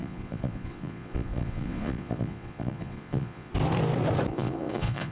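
Plastic drink bottles being set down and arranged on a refrigerator shelf: scattered light knocks and clatter, busier and louder in the last two seconds, with one sharp knock near the end.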